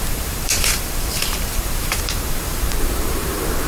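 A few light, sharp clicks and crinkles from a small clear plastic bag of square resin diamond-painting drills being handled, the drills shifting inside it. The sharpest click comes less than a second in, and two fainter ones follow over the next second and a half.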